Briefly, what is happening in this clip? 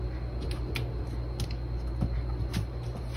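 A kitten's paws and claws scrabbling on a tile floor and in cat litter: faint, scattered light clicks and scratches.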